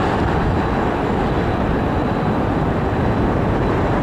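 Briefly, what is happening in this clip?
Jet airliner engines on low final approach.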